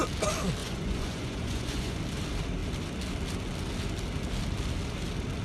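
Inside a car's cabin while driving through heavy rain on a wet road: a steady low rumble with an even hiss from the tyres on the water and the rain on the car. A throat is cleared right at the start.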